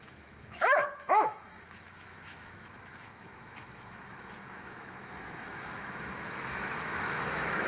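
A dog barks twice, half a second apart, a little over half a second in. Afterwards a steady hiss of a passing vehicle grows louder toward the end.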